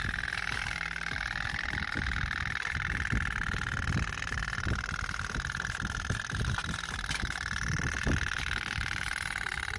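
Tin pop-pop (putt-putt) toy steam boats running on water, their flame-heated boilers pulsing in a rapid, steady buzzing putter, with irregular low thumps underneath.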